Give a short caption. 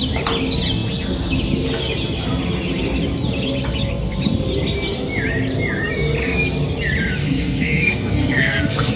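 Wild birds chirping and trilling in high, quick phrases.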